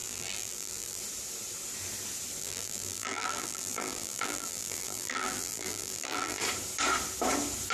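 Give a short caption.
Cashews and raisins frying in shallow oil in a non-stick kadai with a steady sizzle, while a wooden spatula stirs them, knocking and scraping against the pan.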